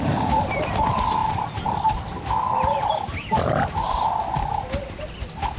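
Cape buffalo herd, with one short low grunt about three and a half seconds in over a thin, broken whistle-like tone in the background.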